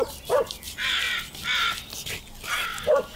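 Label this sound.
animal calls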